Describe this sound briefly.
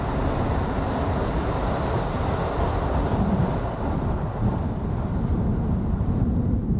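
Kintetsu electric train passing close by.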